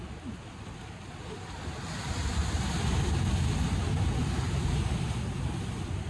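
Sea surf washing and breaking against shoreline rocks, swelling louder about one and a half seconds in, with wind rumbling on the microphone.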